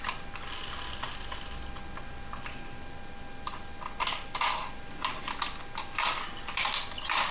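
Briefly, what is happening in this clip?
Plastic toy vehicles clicking and knocking against each other and the box as they are picked up and handled, in scattered irregular taps with brief rustling.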